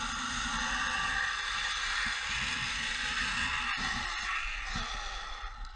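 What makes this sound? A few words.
zipline trolley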